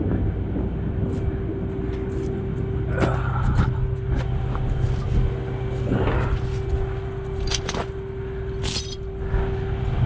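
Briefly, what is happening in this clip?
Peterbilt 579 semi truck's diesel engine idling with a steady hum and a held whine.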